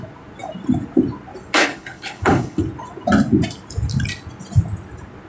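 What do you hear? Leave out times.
Kittens scampering and pouncing on a wooden board: irregular soft thumps and light ticks of paws and claws, with short quiet gaps.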